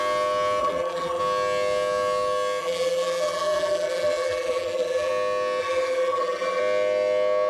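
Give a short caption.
Federal Signal Thunderbolt 1000T single-phase civil defense siren sounding a steady tone in a scheduled siren test.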